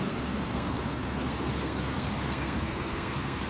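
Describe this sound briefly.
Steady, faint, high-pitched buzzing of insects in the grass.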